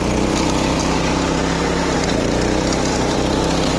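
Small petrol engine of a walk-behind wing mower (levee mower) running steadily at constant speed.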